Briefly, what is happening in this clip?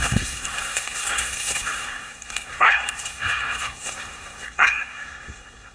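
East Siberian Laika barking at a wild boar, the hunting dog's bay.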